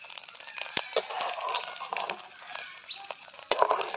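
Metal spatula scraping scrambled egg across an iron wok and onto a ceramic plate, with a few sharp knocks of metal on the pan, the loudest near the end. Chickens clucking in the background.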